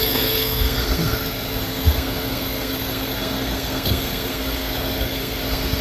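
StepperOnline A6 100 W AC servo motor spinning a second, coupled servo on a bench test stand: a faint, steady hum with thin steady tones. A soft knock about one and a half seconds in.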